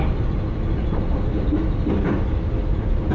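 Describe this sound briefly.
Running noise inside an E531-series electric multiple unit motor car: a steady rumble of wheels on rail, with a few sharp clicks as the wheels pass over rail joints.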